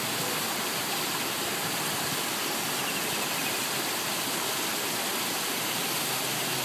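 Steady hiss and splashing of a pond aerator fountain spraying a jet of water onto the pond surface.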